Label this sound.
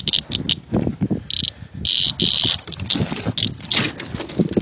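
cicada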